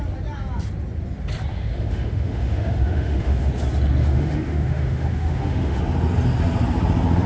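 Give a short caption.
Busy market and street ambience.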